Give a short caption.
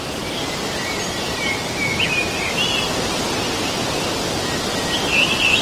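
Steady hiss with small birds chirping in a few short bouts.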